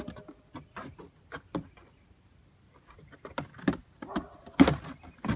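Goat kids' hooves tapping and knocking on plywood boards: a scatter of sharp taps, a pause, then a busier run with one heavy knock about four and a half seconds in.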